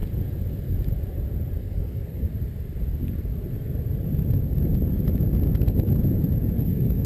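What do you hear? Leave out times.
Steady low rumble of wind buffeting the camera's microphone while cycling along at speed, with a few faint ticks from the bike.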